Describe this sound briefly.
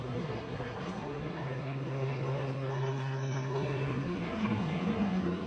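A large engine runs steadily with a constant low hum that holds the same pitch throughout.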